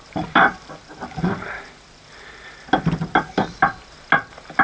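Sharp metallic clicks and knocks at irregular intervals, a few a second with a short lull about two seconds in, as a steel hydraulic-cylinder piston is twisted and pushed by hand onto the oiled piston rod. It is a tight fit.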